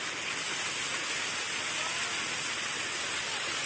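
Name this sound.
floodwater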